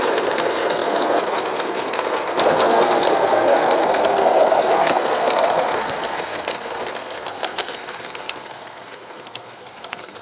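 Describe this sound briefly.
16mm-scale live-steam locomotive chuffing rapidly as it hauls a train of coaches.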